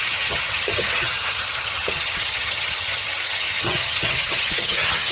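Pork, potatoes and spice masala sizzling as they fry in a metal kadai, stirred now and then with a metal spatula that scrapes the pan.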